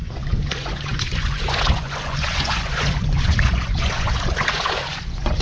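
Hands sloshing and splashing in shallow muddy water, with irregular wet splashes, as the mud is groped through by hand for fish.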